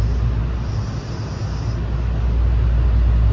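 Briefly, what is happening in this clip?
Interior running sound of a JR West 321 series electric train, heard inside the unpowered trailer car Saha 321-31: a steady low rumble of wheels on rail that swells and eases, with a few sharp clicks.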